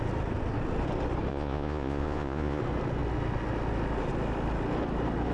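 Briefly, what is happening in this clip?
Honda Biz step-through motorcycle's small single-cylinder four-stroke engine running while riding along in traffic, mixed with steady wind rush on the microphone.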